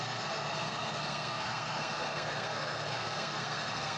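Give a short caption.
Hot-air rework gun blowing a steady rush of air, heating a laptop chipset to melt its solder balls.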